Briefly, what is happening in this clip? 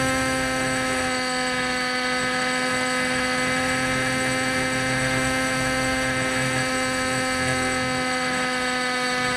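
Tek Sumo foam flying wing's electric motor and propeller in flight, heard from on board as a steady, loud whine.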